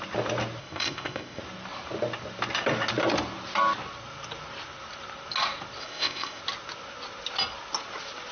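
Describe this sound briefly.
Hand tools and metal parts clinking and knocking now and then during work on a car's front wheel hub and brake.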